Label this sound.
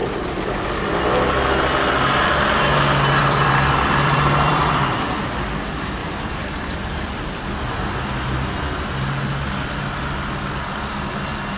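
vehicle engine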